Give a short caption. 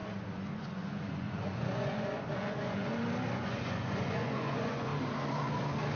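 Several banger-racing vans' engines running and revving together as the vans race around an oval track, their pitch rising and falling.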